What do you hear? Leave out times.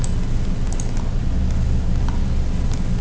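Several sharp computer mouse clicks, spaced irregularly, over a low steady electrical hum.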